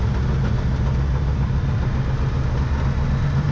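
Car engine and road noise heard from inside the cabin while driving, a steady low drone.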